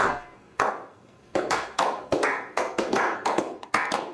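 A few people's slow clap: single claps about a second apart that quicken to about three a second.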